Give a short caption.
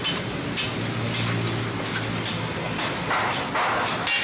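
Hammer blows on thin sheet metal laid in a steel channel, as the strip is beaten into shape.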